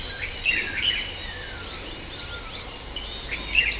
TaoMi Village, Nantou County - Birdsong
Birdsong
Binaural recordings
Sony PCM D100+ Soundman OKM II
Puli Township, Nantou County, Taiwan